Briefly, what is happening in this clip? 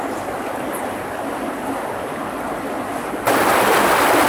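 River water rushing steadily.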